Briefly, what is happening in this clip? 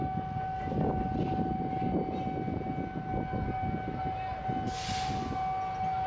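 Level-crossing warning siren sounding one unbroken steady tone, over the engines of passing motorcycles.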